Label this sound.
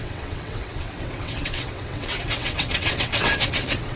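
plastic packet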